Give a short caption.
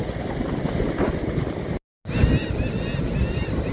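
Ocean surf breaking and washing up the beach, with strong wind rumbling on the microphone.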